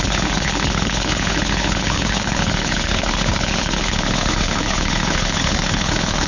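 Rockdril ECODRIL 432 pneumatic drill rig drilling rock with a down-the-hole hammer: a steady, rapid hammering mixed with loud hissing air, the exhaust air blowing rock dust out of the hole.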